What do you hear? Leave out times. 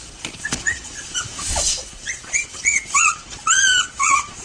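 Three-week-old Tibetan terrier puppies squeaking and whimpering as they jostle to nurse from their mother.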